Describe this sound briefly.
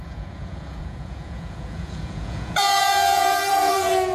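A WDG-6G diesel locomotive hauling a goods train approaches with a rising rumble.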